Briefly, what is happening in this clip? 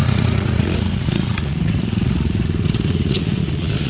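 Small single-cylinder four-stroke pit bike engine running steadily at low revs, a low rumble with a few light ticks over it.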